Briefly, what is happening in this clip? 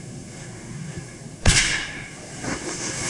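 A 'Mickey Mouse' firecracker (petard) set upright in snow.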